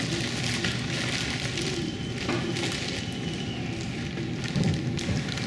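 Plastic wrapping crinkling and rustling as a plastic-wrapped banding machine is handled and lifted out of its cardboard box, with a few light knocks.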